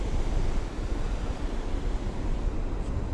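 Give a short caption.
Wind buffeting the microphone in a steady low rumble, mixed with ocean surf washing in.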